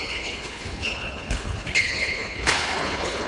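Badminton rally: sharp racket hits on the shuttlecock about a second apart, mixed with short high squeaks and low thuds from the players' shoes on the court floor.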